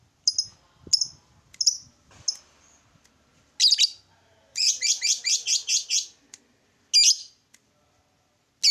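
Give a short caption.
Fischer's lovebird calling to a rival with sharp, high-pitched shrieks.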